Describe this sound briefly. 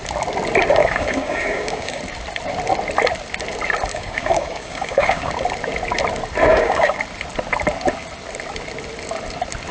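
Muffled underwater noise picked up by a submerged camera while snorkelling: water moving and gurgling, with irregular knocks and clicks throughout.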